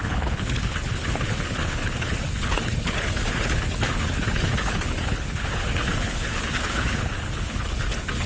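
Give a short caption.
Wind buffeting the microphone in a heavy low rumble, over the rattle and rolling of a mountain bike ridden fast down a rough dirt trail.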